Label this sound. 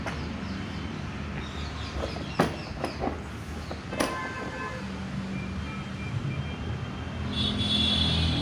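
background noise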